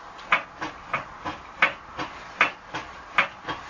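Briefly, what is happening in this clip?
A motorcycle is taken off its centre stand.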